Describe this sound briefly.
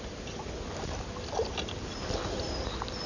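A hooked roach splashing faintly at the water's surface among the reeds as it is drawn in and landed, with scattered knocks and rustling of dry reeds.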